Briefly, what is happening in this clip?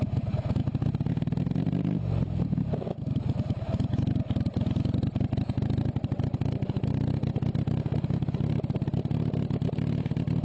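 1920 Indian Scout side-valve V-twin engine running, its pitch rising and falling as the throttle is worked.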